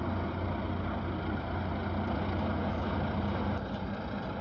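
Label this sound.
ship engine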